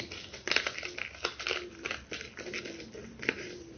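Thin plastic packet crinkling and rustling faintly in the hands as it is handled and opened, in small irregular crackles.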